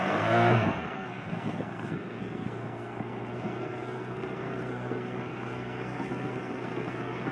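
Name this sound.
leaf blower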